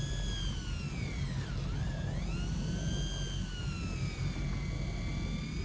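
An electric deep-drop fishing reel's motor whines, its pitch slowly sagging and rising as the load on the line changes. A steady low rumble of boat engine and water runs underneath.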